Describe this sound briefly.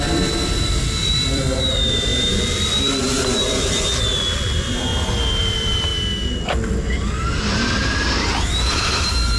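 Eachine E129 RC helicopter flying: a high-pitched motor and rotor whine that rises and dips in pitch as the throttle changes.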